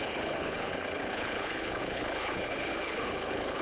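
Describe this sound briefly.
Air ambulance helicopter lifting off and climbing: steady rotor and turbine noise with a constant high-pitched whine running through it.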